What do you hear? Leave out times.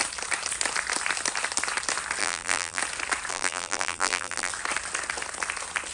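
Audience applauding.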